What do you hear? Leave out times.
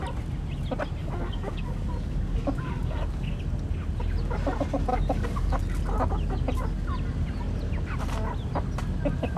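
A flock of chickens clucking softly as they feed, with many quick taps of beaks pecking grain off the ground.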